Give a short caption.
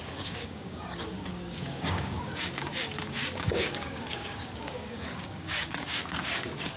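Hairdressing scissors snipping through long straight hair in quick runs of short, crisp cuts as the ends are trimmed into a blunt line.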